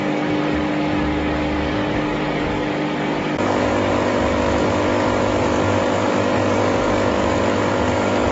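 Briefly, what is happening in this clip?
Sage Oracle espresso machine's pump humming steadily during an espresso extraction, as coffee drips from the portafilter spouts.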